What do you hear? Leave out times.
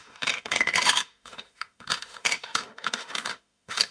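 Plastic pieces of a six-piece star puzzle clicking and scraping against each other as they are pulled apart, with clatter as pieces are set down on a table.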